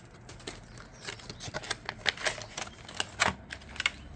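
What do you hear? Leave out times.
A Kizer folding knife being flipped open and shut, giving a few sharp separate clicks.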